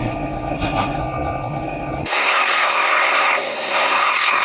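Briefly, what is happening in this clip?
Record Power wood lathe spinning a horse chestnut blank while a gouge cuts it.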